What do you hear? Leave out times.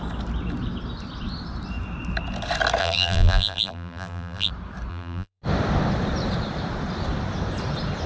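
American goldfinches chirping and twittering in quick runs of notes.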